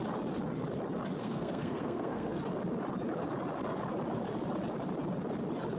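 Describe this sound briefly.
Steady, unbroken rumble of a moving harbour ferry: engine and water noise carried through the hull, with no distinct events.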